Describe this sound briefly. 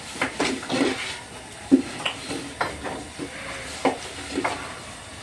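Long, thin rolling pin working flatbread dough on a round wooden board, with irregular light knocks and clacks of wood on wood.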